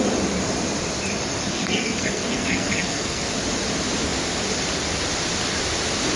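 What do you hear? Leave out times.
Steady rain hiss with short bird chirps breaking through a few times.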